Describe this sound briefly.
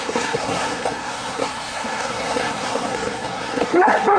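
A dog barking repeatedly at dogs playing in a river, over the steady rush of the stream.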